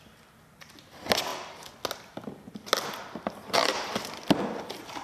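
A utility knife slitting the tape on a cardboard box, then the cardboard flaps scraping and rustling as they are pulled open, with scattered sharp taps and a knock about four and a half seconds in.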